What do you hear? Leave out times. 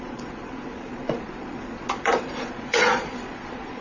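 A metal spoon clinking against a stainless-steel mixer-grinder jar as cooked onion-tomato masala is scraped in for grinding: a few sharp clinks.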